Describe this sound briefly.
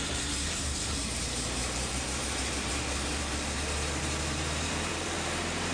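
Mazda 12A two-rotor Wankel rotary engine in a 1984 RX-7, freshly rebuilt, starting up on the choke.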